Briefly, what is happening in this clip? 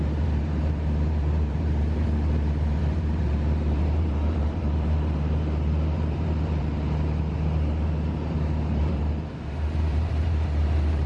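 Steady drone of a single-engine light aircraft's engine and propeller in flight, heard inside the cabin as a loud, deep, even hum.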